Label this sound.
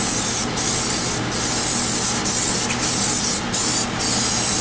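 spray can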